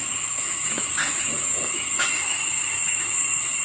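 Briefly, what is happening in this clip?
Steady outdoor background hiss with a high, unbroken insect drone, and a few faint brief sounds coming and going.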